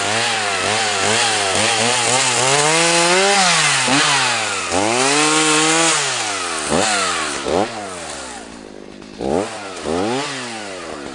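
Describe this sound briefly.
Chainsaw cutting brush and a small tree, the engine revving up and falling back again and again as the throttle is worked, in quick blips and several longer revs into the wood.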